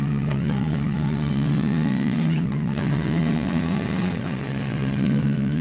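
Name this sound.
vehicle engine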